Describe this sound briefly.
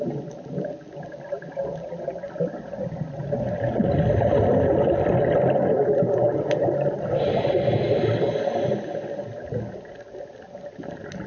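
Scuba regulator breathing heard underwater: bursts of exhaled bubbles rumbling and gurgling past the camera, with a hiss during the bursts.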